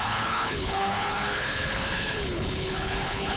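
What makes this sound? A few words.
motorcycle engine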